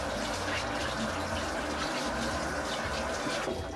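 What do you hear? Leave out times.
A sharp knock.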